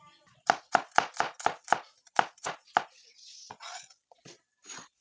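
Cleaver chopping a shallot on a wooden cutting board: about nine quick, sharp chops at roughly four a second. They are followed by a short scrape and a few lighter knocks as the blade gathers up the slices.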